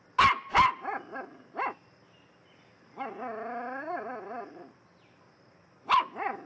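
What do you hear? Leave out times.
Puppy barking.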